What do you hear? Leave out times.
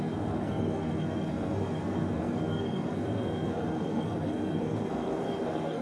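3200 mm copy-paper machine running, its dryer section's cylinders turning: a loud, steady mechanical noise with a thin high whine over it.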